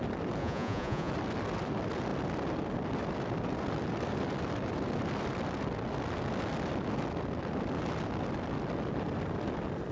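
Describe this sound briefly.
Steady drone of a Cessna 172's piston engine and propeller, heard from inside the cabin in flight and mixed with the rush of air. This is the airplane descending on its approach to landing.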